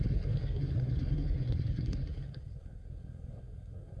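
Snowmobile engines idling steadily. About two and a half seconds in the sound drops as one engine is switched off, and a quieter idle carries on.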